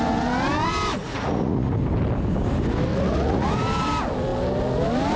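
Geprc Mark 5 FPV quadcopter's brushless motors and propellers whining, the pitch climbing and falling with the throttle, with a brief throttle chop about a second in and another near the end.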